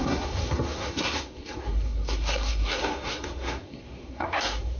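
Knife sawing through a crusty homemade Italian loaf on a wooden cutting board: faint, scratchy crackling strokes, with one sharper click near the end.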